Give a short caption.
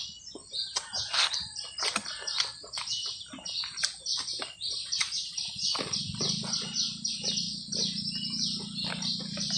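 Birds chirping in rapid, continuous runs of short high notes, mixed with wet mouth clicks and smacks of eating by hand.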